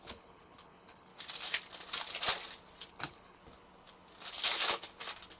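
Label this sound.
card pack wrapper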